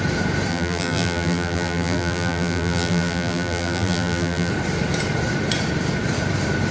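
Steady hum with a thin, high whine from the workshop background, with a few faint metallic clicks as the nuts and bolts holding a flat-stock fixture to a brake rotor are snugged up with a hand tool.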